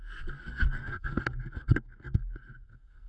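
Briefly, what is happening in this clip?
Footsteps and knocks on a wooden trail staircase, with clothing and camera rustle close to the microphone; irregular.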